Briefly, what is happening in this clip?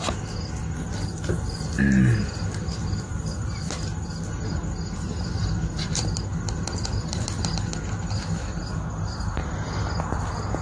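Crickets chirping steadily in the background, with a few sharp clicks.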